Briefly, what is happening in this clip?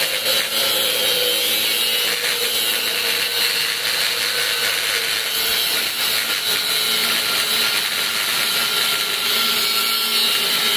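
Handheld angle grinder with a cutting disc cutting through the steel shell of an inverter air-conditioner compressor: a continuous harsh grinding with a steady high whine.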